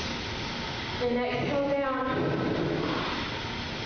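Steady whir of a roomful of stationary spin bikes being pedalled, with a woman's voice calling one long drawn-out cue about a second in.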